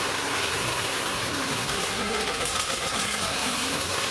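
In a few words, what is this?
lawn mower engine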